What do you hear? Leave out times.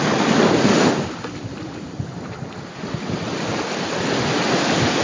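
Small sea waves breaking and washing up a sandy shore.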